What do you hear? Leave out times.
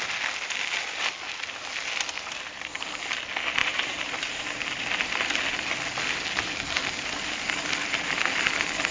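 Small motorcycle riding along a dirt road: a steady rushing hiss of wind and tyre noise over a faint, even engine hum.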